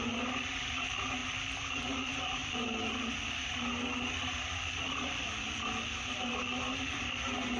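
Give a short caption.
Wet-forest ambience after rain: a steady high hiss, with a low, wavering, pulsing sound underneath.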